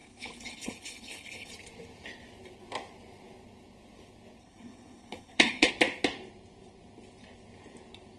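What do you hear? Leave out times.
Hot water from an electric kettle trickling and dripping as an emptied steel tin of malt extract is rinsed out over a plastic fermenter, with small clinks of handling.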